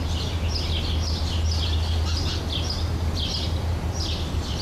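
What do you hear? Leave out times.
Outdoor ambience of many small birds chirping in short, rapid calls over a steady low rumble, the whole growing gradually louder.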